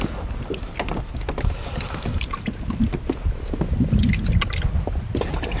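Irregular clicks and knocks on a fishing kayak as a string of small fish, taken for mackerel, and the multi-hook feather rig are handled, over a low background of wind and water.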